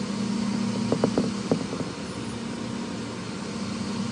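Steady low background hum with a quick cluster of three short knocks about a second in.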